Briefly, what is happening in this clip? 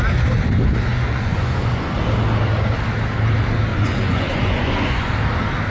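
Steady low rumble of outdoor background noise throughout, with faint, distant voices from the pitch now and then.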